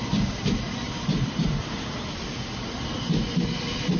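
700 series Shinkansen train running past the platform: a steady rumble with pairs of sharp wheel knocks as the cars' bogies go by, two pairs early and two more near the end.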